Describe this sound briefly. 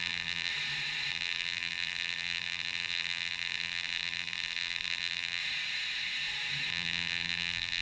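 CNC milling machine running a cut: a steady spindle whir with a strong hiss over it.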